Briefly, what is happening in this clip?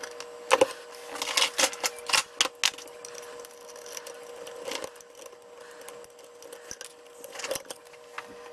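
Clicks, taps and clinks of hands and small screwdrivers working on the aluminium housing of a Sony U-matic video head drum as it is taken apart.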